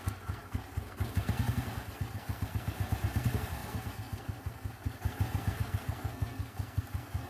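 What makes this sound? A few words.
motorcycle engine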